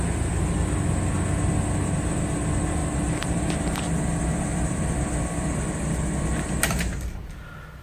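1995 Chevrolet G10 van's 5.0-litre GM V8 idling steadily, heard from inside the cab. Near the end a click, then the engine is switched off and dies away.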